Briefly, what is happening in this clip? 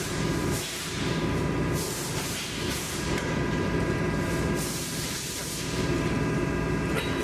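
CNC sheet-metal folder running, its drive motors giving a steady hum with a hiss that swells and fades as the clamping beam moves.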